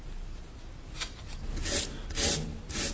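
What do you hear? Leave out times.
Rust being scraped and rubbed off an old iron folding-knife blade.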